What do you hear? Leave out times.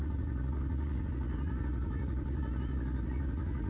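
A car engine started by push-button, running with its catalytic converter missing from the exhaust: a few short beeps, a brief build-up as it cranks.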